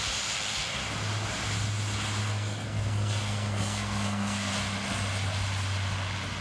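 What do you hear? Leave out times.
Lockheed C-130J Hercules turboprops and six-bladed propellers running as the aircraft rolls past on the runway.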